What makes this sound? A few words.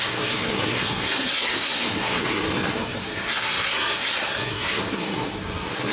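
wind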